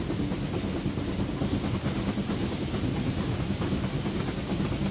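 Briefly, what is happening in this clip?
1947 Baldwin 2-8-2 Mikado steam locomotive and train running with a steady rumble and wheel clatter.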